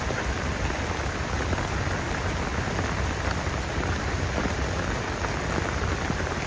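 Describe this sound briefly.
Torrential rain falling steadily, an even hiss of heavy rain on the ground and surfaces, with scattered sharper drop hits.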